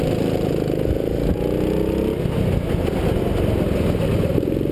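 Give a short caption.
270cc four-stroke go-kart engines running at idle.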